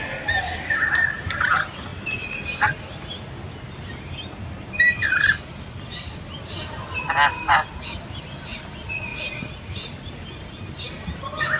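Parrots calling: short, shrill screeches and chatter from rainbow lorikeets at a seed feeder, scattered throughout. A longer, harsher call comes about eleven and a half seconds in.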